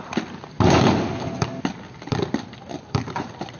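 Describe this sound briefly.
Irregular knocks and clatter of a roll ball game on roller skates: the ball bouncing and skate wheels on paving tiles.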